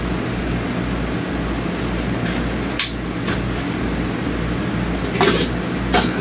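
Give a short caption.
Scattered clanks and clicks of metal tools being picked up and handled, irregular and brief, over a steady low hum.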